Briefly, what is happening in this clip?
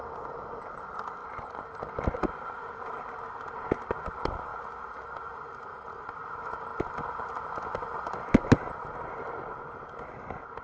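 Gauge 1 garden model train running on outdoor track.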